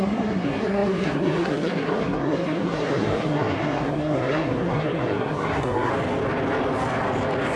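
Military jet aircraft flying overhead: loud, steady engine noise with no breaks.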